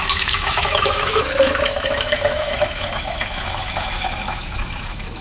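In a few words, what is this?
water filling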